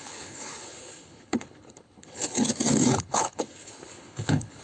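Packaging being cut open with a knife: scraping and tearing with a couple of sharp clicks, the loudest stretch in the second half.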